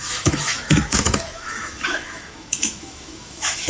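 Typing on a computer keyboard: a few short runs of key clicks with brief pauses between them.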